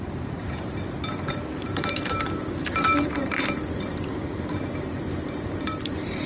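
A few light clinks of a toy monster truck and ice knocking against a glass bowl of ice water, clustered between about two and four seconds in.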